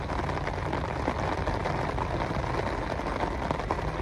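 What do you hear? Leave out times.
Steady rain falling on open lake water, countless drops striking the surface.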